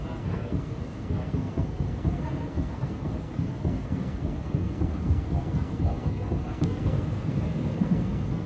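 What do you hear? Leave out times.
Electric commuter train running, heard from inside the carriage: a steady low rumble of wheels on the rails with small irregular knocks.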